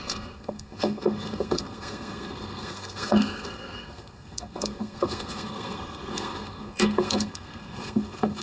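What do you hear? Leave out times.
Zip ties being cut and wiring handled in a UTV engine bay: faint scattered clicks, rattles and rustles.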